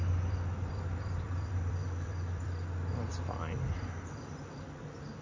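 Honeybees buzzing around an opened hive frame, a steady low hum that fades away about three and a half seconds in. A high, regular chirping, about three a second, runs behind it.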